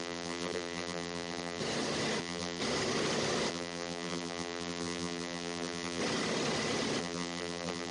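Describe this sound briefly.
Ercoupe light aircraft's piston engine and propeller running steadily in cruise flight, heard from inside the cockpit as an even drone with a thin steady high tone through it.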